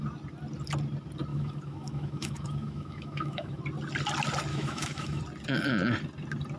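Water trickling and splashing over a steady low hum, with a short, loud call from a man's voice about five and a half seconds in.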